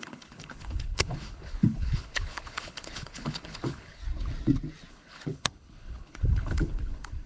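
Small waves slapping and sloshing against the hull of an inflatable kayak at sea, in uneven low thuds, with a scatter of short sharp clicks and knocks, one louder click about three-quarters of the way through.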